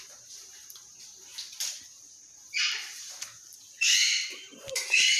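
A bird squawking in the background: three harsh calls, the first about two and a half seconds in and two more near the end, after a quiet first half.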